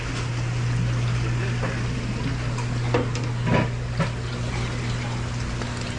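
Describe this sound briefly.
Live-seafood tank pumps humming steadily while water runs and trickles into the tanks.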